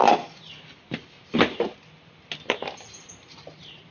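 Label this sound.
coconut shells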